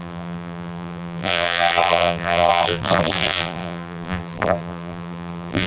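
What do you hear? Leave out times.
Fingerboard ridden on a desktop.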